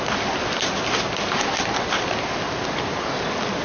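Hands working a pouch free of its stiff plastic packaging: irregular sharp clicks and crinkles of plastic, with a sharp click near the end.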